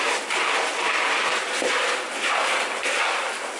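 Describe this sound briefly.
Cornflakes coated in melted peanut butter and butterscotch being stirred and worked in a plastic mixing bowl.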